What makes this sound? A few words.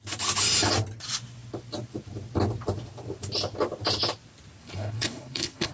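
drill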